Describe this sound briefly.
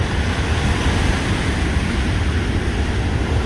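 Heavy surf pounding the shore, swelling and easing as the waves break, over a low rumble of strong wind buffeting the microphone. The sea is running high ahead of an approaching typhoon.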